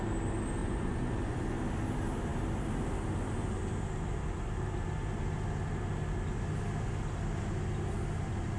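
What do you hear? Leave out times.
A fire truck's diesel engine and road noise run steadily as it drives.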